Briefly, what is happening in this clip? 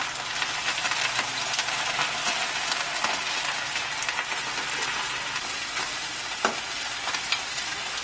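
Flounder fillets frying in oil in a nonstick pan.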